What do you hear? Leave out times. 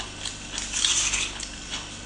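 Close-miked chewing and biting of boiled bamboo shoot.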